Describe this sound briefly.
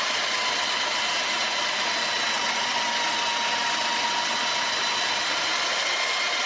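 Electric diamond core drill on a rig stand running steadily with a high motor whine, its pitch drifting slightly with load as the diamond core bit is fed into a reinforced concrete slab.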